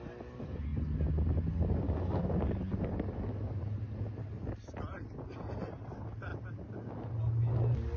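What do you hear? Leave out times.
Mazda MX-5 Miata (NA) four-cylinder engine accelerating, heard from inside the car, its pitch climbing several times in turn as it pulls through the gears. Over the later half it gives way to rougher road and wind noise with a low engine rumble.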